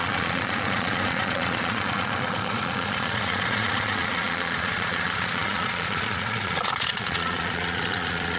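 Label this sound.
plastic tub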